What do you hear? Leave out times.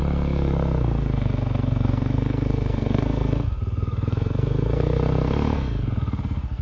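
Dirt bike engine running as the bike is ridden off-road, its revs rising and falling.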